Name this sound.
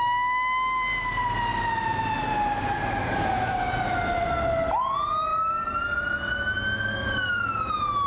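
fire truck siren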